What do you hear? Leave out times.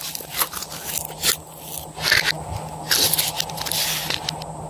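Blue glossy slime squeezed and pressed by hand, giving a run of sticky crackles and small pops.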